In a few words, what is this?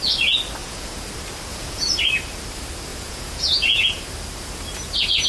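songbird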